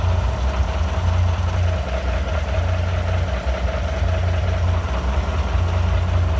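Large truck's engine idling: a steady low rumble.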